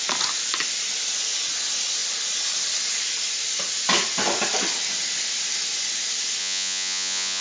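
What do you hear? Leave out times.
Broth-and-cornstarch sauce sizzling steadily in a hot skillet as it thickens.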